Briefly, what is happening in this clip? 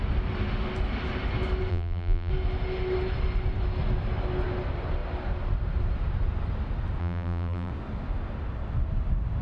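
Boeing 747-400's four General Electric CF6 turbofans in full reverse thrust on a wet runway.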